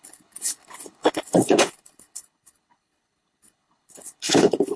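Hands handling die-cut card and foam pieces on a cutting mat: scattered rustles and light clicks, with two louder rustling bursts about one and a half seconds in and near the end.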